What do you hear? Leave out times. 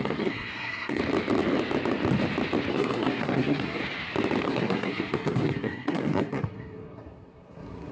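Fireworks display: a dense barrage of bangs and crackling, overlaid for most of the time by many overlapping whistles that slide down in pitch.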